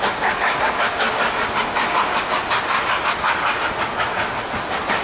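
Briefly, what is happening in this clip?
Steam locomotive 3265, a two-cylinder NSW 32 class 4-6-0, working out of sight.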